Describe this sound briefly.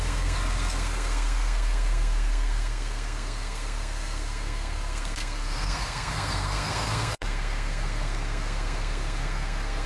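Heavy military truck's engine running steadily, heard from inside the cab while driving.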